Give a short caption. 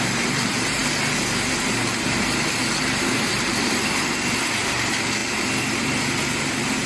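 Small air-cooled engines of two remote-controlled ride-on power trowels running steadily as the machines work across a concrete floor.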